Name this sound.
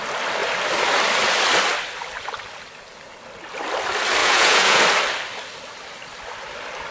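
waves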